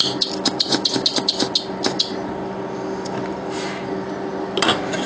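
Spring-loaded desoldering pump at work on a circuit board: a quick run of small clicks and taps, then, about four and a half seconds in, the pump fires with one loud sharp snap as its plunger springs back to suck up the molten solder.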